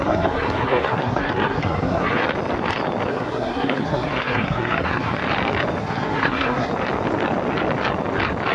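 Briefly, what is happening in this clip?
Wind rushing over the microphone of a camera held out by a rider on a moving motorbike, with vehicle noise underneath.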